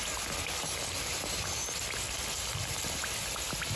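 Samosas deep-frying in oil on low-to-medium heat: a faint, steady sizzle of bubbling oil with many small scattered pops and crackles.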